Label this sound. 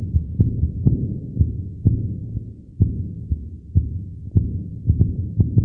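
pulse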